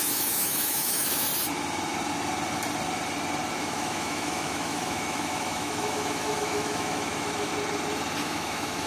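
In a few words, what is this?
paint sprayer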